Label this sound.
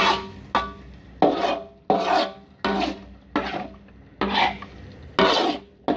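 stirring spatula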